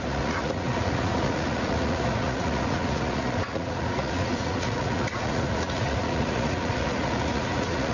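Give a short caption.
Chicken livers and gizzards sizzling in a non-stick wok while a spatula stirs and scrapes them, with a few light clicks of the spatula against the pan over a steady low hum.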